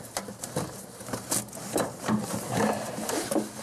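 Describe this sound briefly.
Rubber air intake boot and plastic intake duct being twisted and pulled off the throttle body by hand: irregular scrapes, creaks and sharp clicks of rubber and plastic as the assembly resists coming free.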